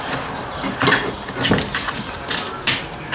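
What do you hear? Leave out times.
A few faint, scattered clicks and light taps of a mini cordless chainsaw's plastic side cover and thumb bolt being unscrewed and handled by hand.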